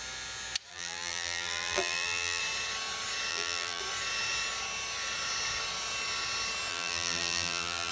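Electric heat gun's fan blowing with a steady whine while it fuses encaustic wax into a print. About half a second in it cuts out for a moment, then spins back up with a rising whine and settles, running a little louder than before.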